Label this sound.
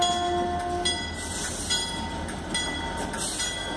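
train horn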